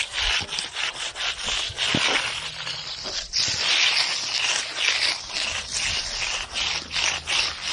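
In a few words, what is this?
concrete float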